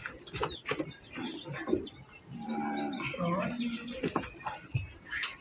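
A cow moos once, a long call starting about two and a half seconds in, while small birds chirp.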